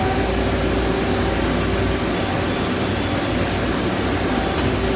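Steady machine-shop hum: an even whirring drone with a low hum and a couple of faint steady tones, unchanging throughout.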